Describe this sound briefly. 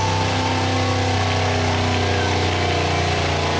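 Engine of a modified gas 4x4 Ford pickup running hard under load as it pulls a weight-transfer sled.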